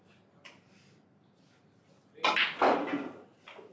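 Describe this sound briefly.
Snooker balls clicking together.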